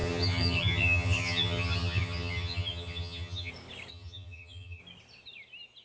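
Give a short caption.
Birds chirping over a low, steady hum.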